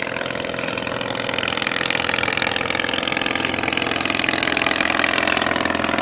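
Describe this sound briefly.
The English Electric Wren's tiny 398cc ABC motorcycle engine running steadily as the ultralight monoplane flies past, growing louder as it comes close, its pitch sliding slowly with the pass.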